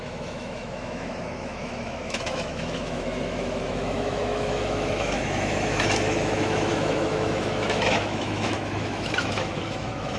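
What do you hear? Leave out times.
New Holland TD590 tractor's diesel engine working under load pulling a plough. It grows louder.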